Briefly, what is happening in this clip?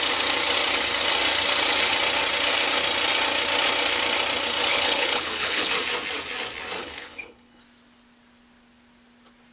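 Metal lathe running while turning an aluminum workpiece.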